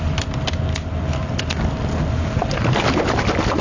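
Light clicks and knocks of a plastic measuring cup and metal cans being handled on a workbench, over a steady low hum. About three seconds in they turn into a quick run of rapid clicking.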